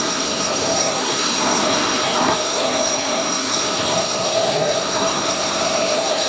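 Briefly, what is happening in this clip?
A string of household sounds: a few faint clicks.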